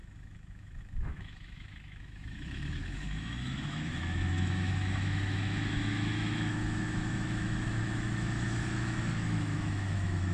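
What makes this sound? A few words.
truck engine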